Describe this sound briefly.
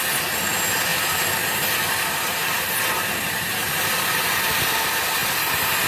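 Bandsaw running and cutting a curve through a stack of thin wooden sheets. The sound is steady, with a few brief dips as the feed eases.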